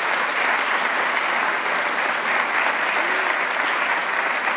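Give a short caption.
Audience applauding steadily, many hands clapping at once as a welcome.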